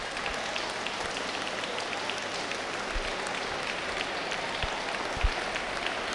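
Audience at a dog show applauding steadily, a dense patter of many hands clapping. A few low thumps come through it, the sharpest about two-thirds of the way in.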